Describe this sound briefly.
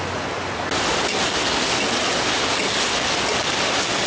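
Onion-garlic paste frying in hot soybean oil in a wok as a spatula stirs it: a steady sizzle with fine crackles.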